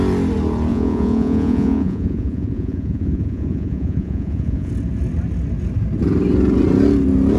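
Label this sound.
vehicle engine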